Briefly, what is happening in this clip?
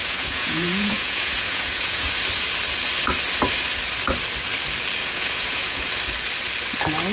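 Diced mushrooms and green peas sizzling in oil in a nonstick frying pan as they are stir-fried with a wooden spatula. The sizzle is a steady hiss, broken by sharp clicks where the spatula knocks against the pan.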